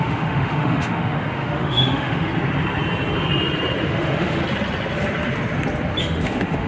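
Steady outdoor city traffic noise, with a few short high chirps or whistles rising above it.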